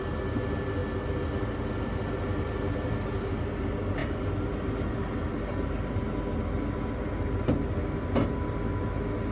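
Goodman gas furnace firing: a steady hum of the burner flames and combustion (inducer) motor, with the blower fan not yet on. It runs without the whistle once the gas valve pressure has been turned down, which the owner hears as no more sound. A few sharp knocks come from the sheet-metal front door panel being fitted back on.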